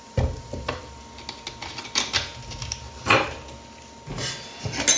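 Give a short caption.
Metal spatulas scraping a Coca-Cola ice cream mix across a stainless steel rolled-ice-cream cold plate as it freezes.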